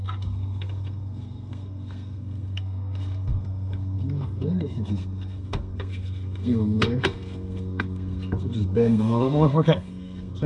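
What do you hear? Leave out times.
Light clicks and rubs of a steel sway bar being handled and pressed up against a car's rear axle beam, over a steady low hum.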